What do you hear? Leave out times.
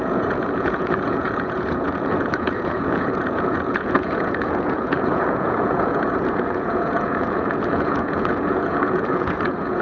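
Bicycle riding on rain-soaked pavement: a steady hiss of tyres and water spray, with a few sharp knocks from bumps.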